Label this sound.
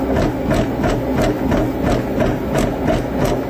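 thumping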